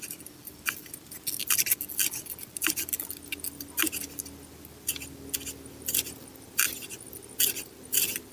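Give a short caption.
Small knife chopping green onions against a round wooden slice used as a cutting board.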